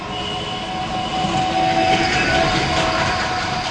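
A passing vehicle, heard off-picture, with a steady whine of several tones over rumbling noise. It grows louder to a peak about halfway through, then fades.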